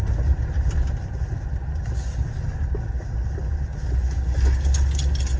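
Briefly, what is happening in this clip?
Cabin noise of a Honda SUV driving on a dirt road: a steady low rumble of tyres and engine.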